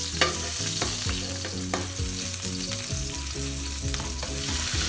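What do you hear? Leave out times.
Chopped garlic sizzling in hot oil in a steel wok, with a metal ladle scraping and tapping against the pan.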